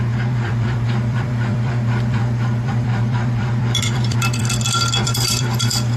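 A drink being stirred with a straw in a glass jar, clinking rapidly against the glass for about two and a half seconds from a little past halfway. A steady low hum runs underneath.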